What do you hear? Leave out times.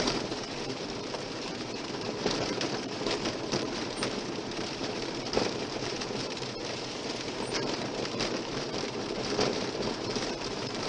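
Car tyres running on a gravel road, a steady rushing noise heard from inside the car, with scattered sharp knocks from the rough surface.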